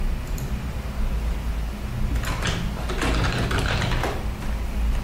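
Computer keyboard typing in short bursts of keystrokes: a single tap about half a second in, a few near the middle, then a quicker run of keys.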